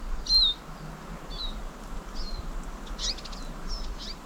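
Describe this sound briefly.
Small birds giving short high chirps, about a dozen scattered calls, faint against a quiet background.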